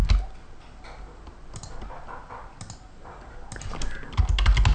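Computer keyboard and mouse clicking: a few scattered clicks near the start and again a little before two seconds in, then a quick run of key and button clicks from about four seconds in, with low thuds underneath.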